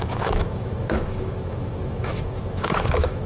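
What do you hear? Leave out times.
Clear plastic case of a Gundam Marker pour-type set being opened and handled: scattered clicks and crinkles of stiff plastic, with markers set down on a hard table.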